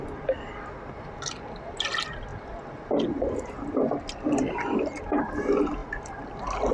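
Thick meat gravy sloshing and dripping in a large aluminium pot as it is stirred with a wooden spatula and a flour-and-water slurry is poured in slowly, with a few short knocks. The flour is being added a little at a time so the nihari gravy thickens without lumps.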